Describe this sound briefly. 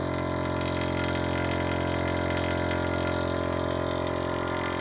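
VIAIR 444C air-suspension compressor on bolt-on isolator feet, running steadily: an even motor-and-pump hum made of several steady tones, at about 72 decibels.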